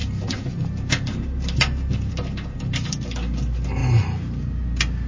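Silver tape crinkling and being pressed against the sheet-metal wall of a truck side box, giving scattered clicks and crackles. A steady low fan hum runs underneath.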